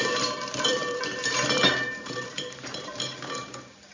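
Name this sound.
bread cubes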